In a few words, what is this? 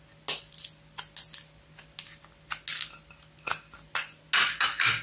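slime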